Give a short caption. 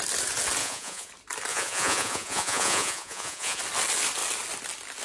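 Plastic packaging bag crinkling and rustling as it is handled and opened, in uneven bursts.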